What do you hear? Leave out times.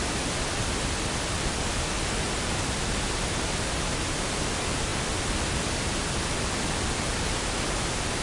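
Steady, even hiss of background noise from the recording microphone, with no other sound.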